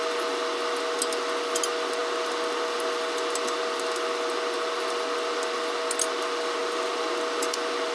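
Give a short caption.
Scattered sharp clicks and taps of metal parts as hands work at the switch housing of a Hunter Original ceiling fan, over a steady hum with two fixed tones.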